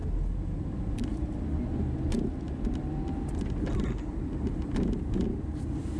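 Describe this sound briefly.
Car driving, heard from inside the cabin: a steady low rumble of engine and road noise, with a few faint clicks scattered through it.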